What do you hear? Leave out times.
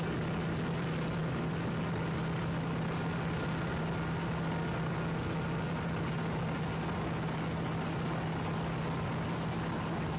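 Heavy farm machinery engine running steadily at close range, loud and even.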